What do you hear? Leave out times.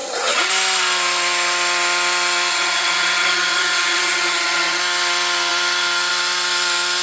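Woodland Mills HM122 portable bandsaw mill running, its gas engine working steadily as the band blade cuts through a pine log. The engine's pitch drops and comes back up several times.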